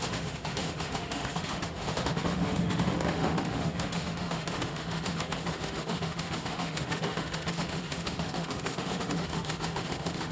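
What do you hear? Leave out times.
Offshore race powerboat's engine running at idle as the boat moves off at low speed: a steady low hum with a rapid mechanical chatter over it.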